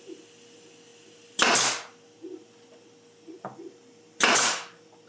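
Pneumatic nail gun firing twice, about three seconds apart, driving 30 mm nails into the plywood sides of a glued box. Each shot is a sharp crack that dies away in under half a second, with a few faint clicks and a low steady hum between.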